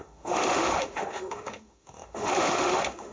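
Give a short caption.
Electric sewing machine stitching a seam through quilt cotton, running in stretches.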